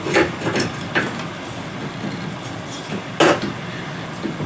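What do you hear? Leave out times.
Light clicks and knocks of an F30 T8 fluorescent tube being fitted into the lamp holders of a preheat strip-light fixture.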